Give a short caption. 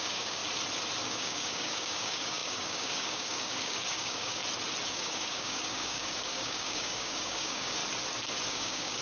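Steady rain falling: an even hiss with a scattered patter of drops that does not change.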